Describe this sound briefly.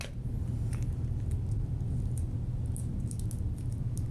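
Adhesive tape being handled and wrapped to fix a cardboard sun onto a wooden dowel.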